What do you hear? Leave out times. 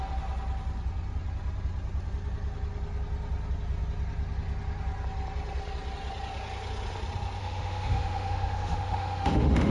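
1996 Honda Acty van's small three-cylinder engine running at idle, a steady low rumble.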